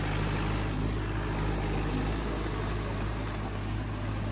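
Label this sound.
tractor engine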